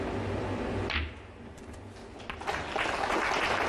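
Snooker balls striking: one sharp click of ball on ball about a second in, then a dense run of quicker clicks and knocks near the end as the balls spread.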